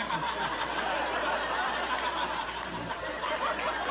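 A large audience laughing, a steady wash of many voices.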